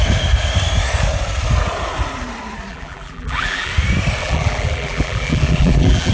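Traxxas Slash 4x4 RC truck's electric motor whining on tarmac: the whine climbs as it accelerates, dies away about two and a half seconds in, then climbs again. A low rumble runs underneath.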